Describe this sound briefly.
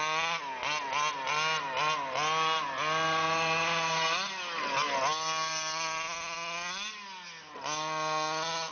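HPI Baja 5T's small two-stroke petrol engine, on its first tank of fuel.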